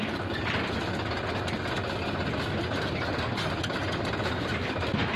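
Tractor engine running steadily as the tractor drives along, heard from on board.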